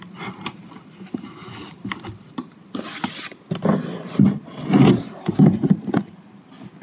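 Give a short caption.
Cardboard box being handled right against the microphone: rubbing and scraping.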